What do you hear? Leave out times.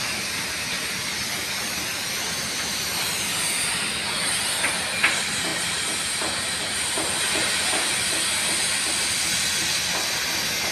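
Steady loud hissing noise from shipyard work.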